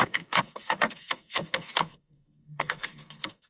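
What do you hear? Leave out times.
Small magnetic balls clicking and snapping together one after another: many sharp, irregular clicks, some in quick runs, with softer rustling between them.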